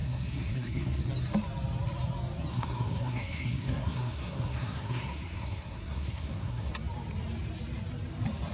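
Outdoor tree-canopy ambience: insects making a steady high hum over a low rumble, with a few faint clicks.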